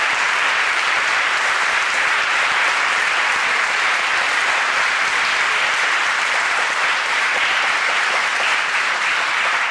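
Large audience applauding steadily, cutting off abruptly near the end.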